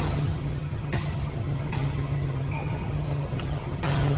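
Volleyballs smacking off hands and the court floor in a large echoing gym, a handful of sharp hits about a second apart, the loudest about four seconds in, over a low hall rumble.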